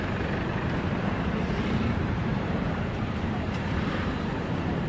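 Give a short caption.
Busy street ambience: car and motorcycle engines running and passing close by, with voices of people on the sidewalk.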